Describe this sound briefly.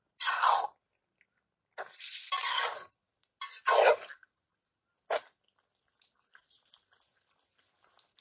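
A metal spatula scrapes and stirs bitter gourd in a metal wok in several separate strokes.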